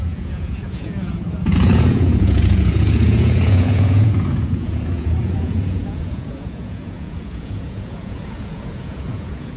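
A motor vehicle passing close by on a city street, loud for a few seconds starting about one and a half seconds in, then fading away, over the steady hubbub of street traffic and passers-by.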